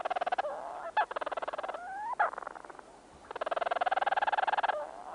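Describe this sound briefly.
Leach's storm petrels, two birds calling close up in a burrow. Short bursts of rapid stuttering chatter alternate with long, steady churring purrs that rise in pitch as they begin.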